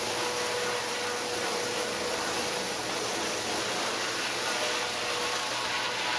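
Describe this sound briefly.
Rescue helicopter flying low overhead and moving away: a loud, steady rush of rotor and turbine noise with a faint steady whine.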